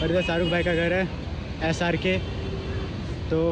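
People talking in short stretches over the steady rumble of street traffic.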